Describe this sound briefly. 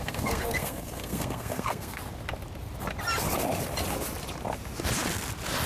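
Water splashing and sloshing as a man climbs into a Klepper folding kayak in shallow water and paddles off, with kayak paddle strokes splashing at intervals.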